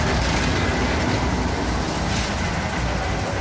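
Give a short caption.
Vintage 1980s Lego 12V electric train running on its track: a steady whirring rattle of the motor and wheels, with a faint motor whine.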